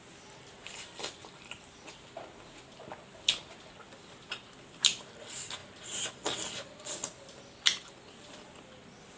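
Close-up chewing with wet lip smacks and mouth clicks as a mouthful of smoked pork and rice is eaten by hand. There is a string of short smacks, the sharpest about three and a half, five and nearly eight seconds in, with a quick cluster in between.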